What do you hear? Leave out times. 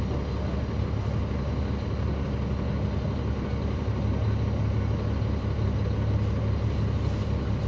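Caterpillar C13 ACERT diesel engine of a NABI 416.15 transit bus, heard from the rear seats inside the bus, running with a steady low drone.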